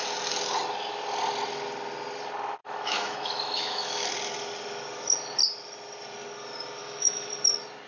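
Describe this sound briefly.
Wood lathe spinning a wooden chisel-handle blank while tools cut it, in three short takes.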